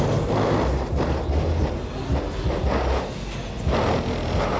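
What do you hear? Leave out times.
Cars on a busy street: a heavy, steady low rumble.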